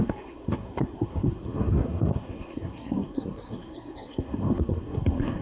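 Irregular soft thumps and crackles of footsteps on dry grass and brush, with a small bird giving a quick run of about six short high chirps midway.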